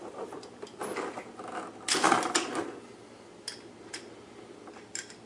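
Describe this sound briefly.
Scattered clicks and clinks of a wrench and pliers working a brass elbow fitting tight onto a dishwasher water supply line.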